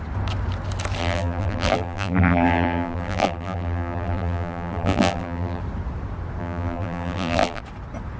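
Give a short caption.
Cooking-prep handling.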